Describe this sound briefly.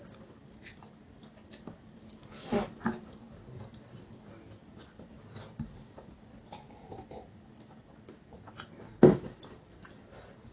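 Close-miked sounds of a person eating rice and curry by hand: faint chewing and mouth smacks, with scattered sharp clicks from fingers on the plate, a few of them louder.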